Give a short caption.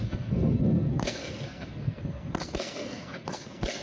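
A 36-shot, 25 mm Funke Fiori 'Argento Feuerwerk' firework cake firing.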